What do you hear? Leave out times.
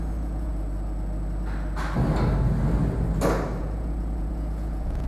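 Syil X5 Pro CNC milling machine: a steady hum.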